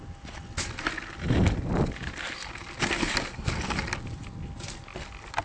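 Wind buffeting the microphone of the onboard camera on a crashed RC Super Cub, with irregular knocks, scrapes and crackles as the foam plane is handled and turned over.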